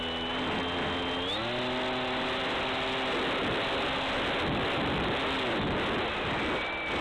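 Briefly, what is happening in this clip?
Wing Dragon Sportster's brushless electric motor and propeller whining, heard from a camera on the plane over a steady rush of air, the pitch rising and falling with the throttle.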